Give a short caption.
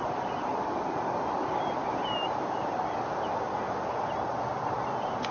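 A large flock of birds calling.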